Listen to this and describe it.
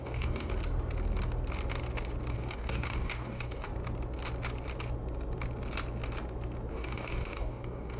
Sound effects > Objects / House appliances
TOYMisc-Blue Snowball Microphone, MCU Rubik's Cube, Playing Nicholas Judy TDC
Playing with a rubik's cube.
Blue-brand, Blue-Snowball, foley, play, rubiks-cube, toy